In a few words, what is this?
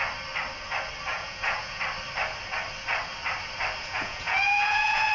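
model train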